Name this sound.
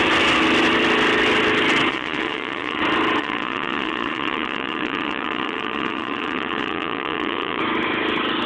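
lawn mower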